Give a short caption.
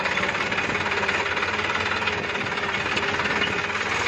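Massey Ferguson 241 DI tractor's three-cylinder diesel engine running steadily as the tractor drives, heard loud and close from the driver's seat.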